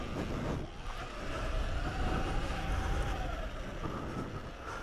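Electric off-road motorbike being ridden over a dirt track: a thin motor whine that rises and falls a little, over a heavy, uneven low rumble.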